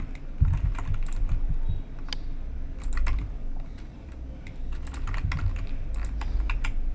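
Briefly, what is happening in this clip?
Computer keyboard keys and mouse buttons clicking in scattered short clusters as modeling shortcuts are entered, over a low steady hum.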